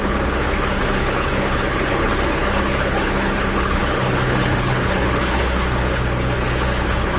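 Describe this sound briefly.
DA-20 light aircraft's engine and propeller droning steadily as heard inside the cockpit, under a broad rush of noise.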